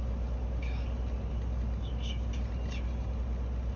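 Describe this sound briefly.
Semi truck's engine and road noise heard inside the cab.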